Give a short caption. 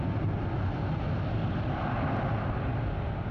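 Condor Boeing 757-300's jet engines spooling up to takeoff thrust, building from a rising whine into a loud steady roar as the airliner accelerates down the wet runway.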